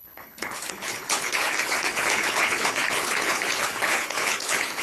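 Audience applauding. The clapping starts about half a second in and quickly swells into dense, steady applause.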